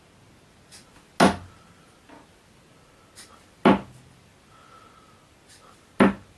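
Three darts striking a Winmau bristle dartboard hung on a door, one sharp thud each, about two and a half seconds apart.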